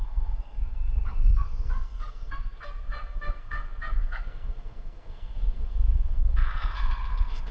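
Wild turkey calling: a run of evenly spaced notes, about four a second, for some three seconds, then a wild turkey gobbler gobbling loudly near the end.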